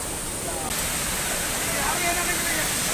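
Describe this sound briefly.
Steady rushing noise of a waterfall cascading over rocks.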